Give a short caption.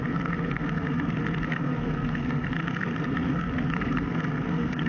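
Steady rush of wind and road noise on the microphone of a bike-mounted action camera during a ride, unbroken and loud throughout.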